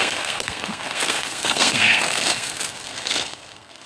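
Footsteps crunching through dry fallen leaves, with a few sharp snaps of twigs underfoot, the sharpest about half a second in; the steps get quieter near the end.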